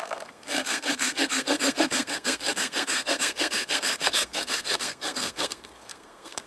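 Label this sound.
camp stove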